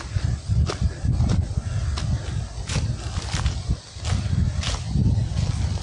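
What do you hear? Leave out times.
Footsteps of a person walking along disused railroad tracks, crunching on the ballast and wooden ties at a steady walking pace, over a low rumble.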